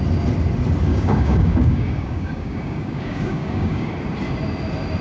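Low rumble of a metro train at a station platform, loudest in the first two seconds and then easing to a steadier, lower level.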